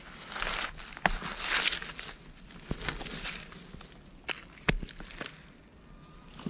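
Dry fallen leaves crunching and rustling as a mushroom is pulled from the leaf litter and handled, with a few sharp clicks.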